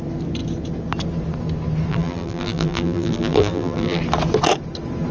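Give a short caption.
Scattered light clicks and taps of someone working at a laptop.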